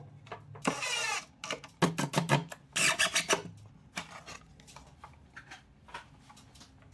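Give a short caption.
DeWalt cordless drill/driver running in repeated short bursts, driving screws through steel ball-bearing drawer slides into a wooden cabinet side, with clicks and knocks of handling between the bursts.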